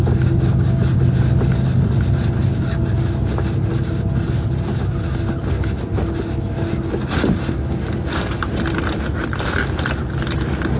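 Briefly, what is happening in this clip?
Plastic Ziploc bag crinkling and rustling around a diesel oil filter as it is turned loose by hand, over a steady low hum.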